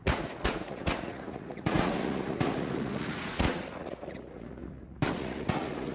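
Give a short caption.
Bombas de la Muerte 6-inch XXL canister firework shells launching and bursting overhead.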